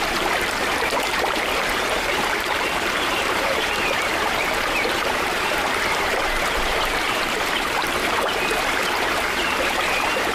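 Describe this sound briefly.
Steady sound of running water from a stream.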